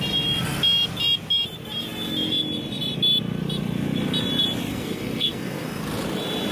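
Several Vespa scooter engines running together as a group rides along, a steady mixed engine rumble. Short high-pitched beeps recur over it throughout.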